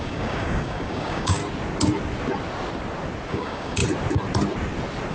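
A few sharp computer mouse and keyboard clicks over a quiet room. There are two clicks about half a second apart, then a quick cluster of three a couple of seconds later.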